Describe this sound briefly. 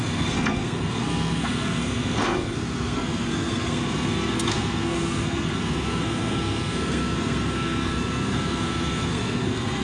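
Case CX80 excavator running steadily, heard from inside the cab, its diesel engine and hydraulic whine rising and falling in pitch as the boom and bucket move. A few sharp knocks sound through it.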